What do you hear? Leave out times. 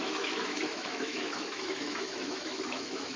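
Water from a spring fountain's two metal pipe spouts running in thin streams and splashing steadily into the basin.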